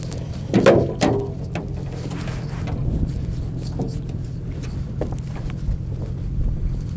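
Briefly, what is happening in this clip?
A small homemade metal grapnel anchor being hauled aboard a metal boat.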